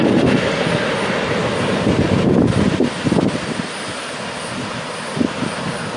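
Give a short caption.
Double-stack intermodal freight cars rolling past on the rails with a steady, dense rumble.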